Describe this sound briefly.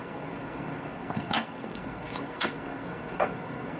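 Knife and wet fish on a wooden cutting board as a sea bream fillet is skinned: soft scraping with faint ticks.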